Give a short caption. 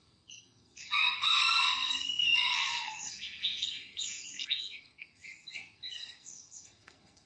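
Many small aviary birds chirping and twittering, a busy run of quick, high calls with short pauses.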